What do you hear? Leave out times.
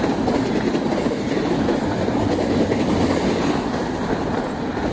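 Double-stack container cars of a fast intermodal freight train passing close by: steady, loud rolling noise of steel wheels on the rails, with no locomotive heard.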